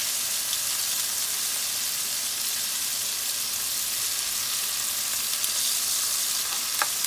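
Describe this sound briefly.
Minced garlic sizzling in hot oil in a pan, a steady high crackling hiss with a couple of sharp clicks.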